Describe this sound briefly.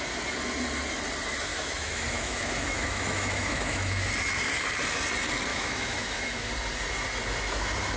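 Model Co-Bo diesel locomotive running around a model railway with a rake of Hornby Dublo coaches.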